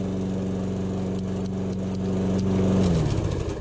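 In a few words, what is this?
lawn mower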